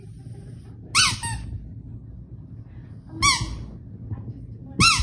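Plush squeaky dog toy squeaking as a dog bites and chews it, three squeezes about two seconds apart, each a short squeak rising and falling in pitch, some with a quick second squeak.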